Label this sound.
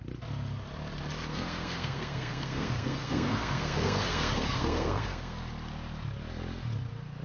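motorcycle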